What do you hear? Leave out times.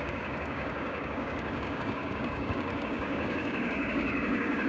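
Model train running past on the layout track: a black model steam locomotive and a long string of freight cars, their wheels making a steady rolling rumble on the rails.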